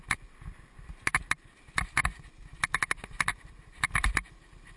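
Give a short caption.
Mountain bike riding fast along a dirt singletrack: a low rumble of tyres and wind on the microphone.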